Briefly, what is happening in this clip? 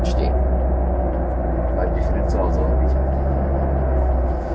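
Carburetted car engine heard from inside the cabin, running with the choke pulled, its revs rising and falling a few times. It is running roughly on suspect 80-octane petrol: it tends to stall, and the valves knock, which the driver blames on the fuel.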